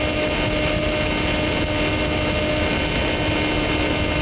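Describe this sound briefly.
Electric motor and propeller of a SkyWalker FPV model plane, heard from the camera on board, running steadily at cruise as a constant whine over a rushing hiss.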